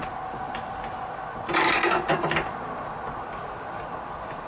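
A wrench clattering against the motorcycle's steering-stem top nut and upper triple clamp, one short burst about two seconds in, over a faint steady hum.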